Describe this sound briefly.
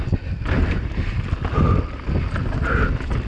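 Giant Reign Advance enduro mountain bike descending a rough trail at race pace: tyres rumbling over dirt and the frame and drivetrain rattling with irregular knocks from bumps, mixed with wind on the chin-mounted camera's microphone.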